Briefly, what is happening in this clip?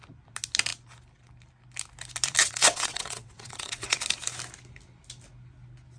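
Plastic shrink wrap crinkling and tearing as it is pulled off a boxed CD album.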